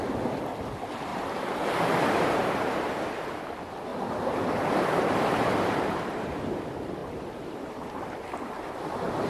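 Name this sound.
waves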